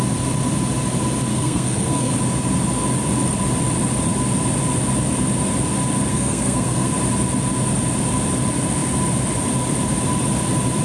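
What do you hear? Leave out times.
Steady drone of a light propeller plane's engine and propeller heard from inside the cabin: a loud, unchanging low hum with a thin high whine above it.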